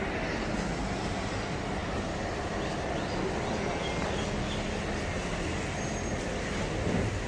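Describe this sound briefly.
A black Mercedes-Benz saloon moving slowly at walking pace, a steady low engine and tyre rumble.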